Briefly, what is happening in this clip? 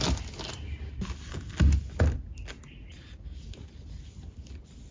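Clear plastic shrink-wrap crinkling and tearing as hands peel it off boxed manga sets, with light knocks of the cardboard boxes being handled.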